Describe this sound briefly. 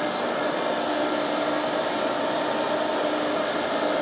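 Tool and cutter grinder running steadily, its motor and grinding wheel giving an even whir with a steady hum.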